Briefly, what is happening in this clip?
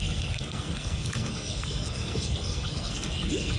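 Outdoor pond-side ambience: small birds chirping and calling again and again over a steady low rumble.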